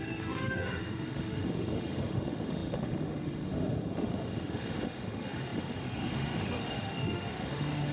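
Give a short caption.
Celebratory car horns honking in street traffic, over the running engine of the motorcycle carrying the microphone.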